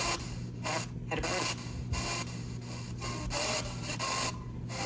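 Spirit box radio sweeping rapidly through stations, played through a small guitar amplifier. It gives choppy bursts of static several times a second, with brief snatches of broadcast sound, over a steady low hum.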